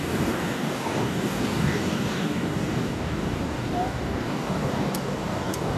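Pacific surf washing steadily onto a flat sandy beach, a constant rushing hiss. A few faint short calls sound in the distance, and a few light clicks come near the end.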